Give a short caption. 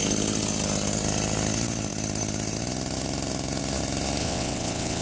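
Petrol engine of a Hauchek diamond core drill rig running steadily.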